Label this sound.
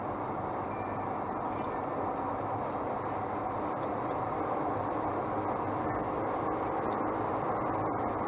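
car interior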